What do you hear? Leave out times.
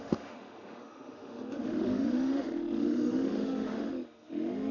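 Dirt bike engine pulling along a trail, its pitch rising and falling with the throttle.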